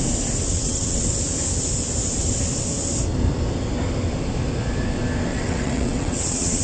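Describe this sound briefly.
Steady background hiss over a low rumble.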